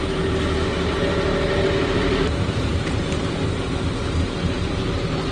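Boat engine running steadily under way while trolling, a continuous low rumble. A steady hum within it stops about two and a half seconds in.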